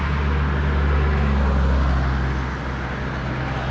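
A motor vehicle's engine passing on the road close by: a low hum that swells about a second in and fades away near three seconds. There is a brief faint click near the end.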